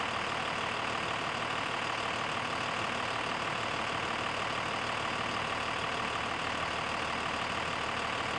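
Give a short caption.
Fire engine running steadily at the fireground, its engine noise even and unchanging, with a steady high whine on top.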